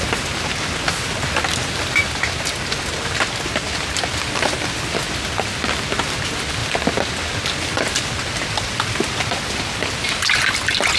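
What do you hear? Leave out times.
Irregular sharp clicks and taps over a steady background hiss.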